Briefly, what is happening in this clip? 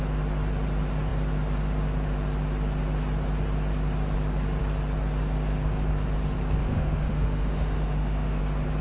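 Steady low machine hum with several held tones.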